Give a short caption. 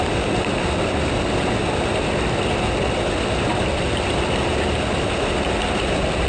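Steady rushing of turbulent water churning in the tailwater below a hydroelectric dam, an even noise with no breaks.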